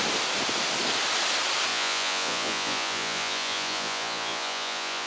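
Steady outdoor wash of wind and sea surf breaking on the rocks at the foot of the cliffs, an even hiss.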